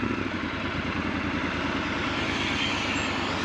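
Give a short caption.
Triumph Scrambler 1200 XC's parallel-twin engine running at low city speeds, heard from the rider's seat: idling and light throttle.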